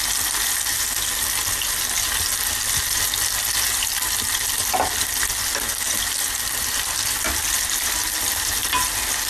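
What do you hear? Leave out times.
Flour-breaded chicken feet skin deep-frying in a saucepan of hot oil: a steady, dense crackling sizzle.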